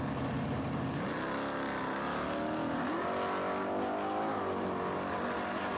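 Two muscle-car V8 engines at full throttle, launching off the drag-strip start line and accelerating away. Their pitch climbs, drops back at each gear change, then climbs again.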